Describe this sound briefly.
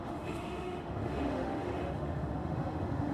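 Bajaj Pulsar 220F's 220 cc single-cylinder engine running while the bike is ridden slowly through city traffic, mixed with wind and road noise on the rider's camera microphone.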